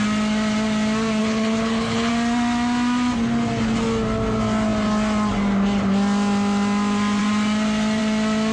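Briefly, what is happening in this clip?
Race car engine heard from inside the cockpit, running hard under load. Its pitch climbs slowly.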